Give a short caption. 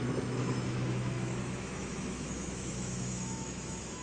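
Passenger coaches of a long-distance train rolling past along the platform as it pulls into the station: a steady rumble of wheels on rail.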